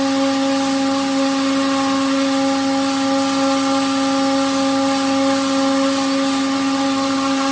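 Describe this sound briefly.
Steady scratchy hiss of sanding.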